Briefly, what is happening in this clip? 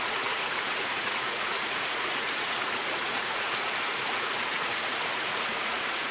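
Small mountain stream running over a short cascade of rocks: steady, even splashing water.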